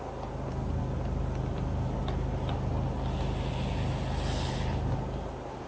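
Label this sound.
dryer vent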